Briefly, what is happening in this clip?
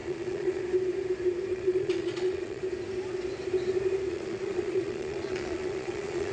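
Chicken pakoras frying in a large wok of hot oil, sizzling as pieces are dropped in by hand, under a loud steady hum from the kitchen.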